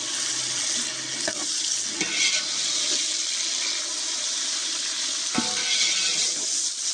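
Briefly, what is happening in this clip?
Chopped tomatoes sizzling in hot ghee with fried onions and green chillies in an aluminium pot. A long steel ladle is stirred and scraped around the pot in repeated strokes that ring against the metal.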